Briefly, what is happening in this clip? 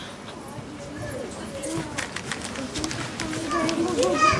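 Children's voices chattering and calling out indistinctly over a general murmur of people in the room.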